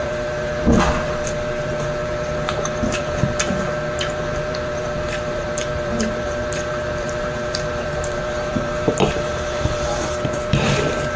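Ripe jackfruit being pulled apart by hand and eaten: many small, sticky clicks and smacks, a few louder ones about a second in and near the end, over a steady electrical hum.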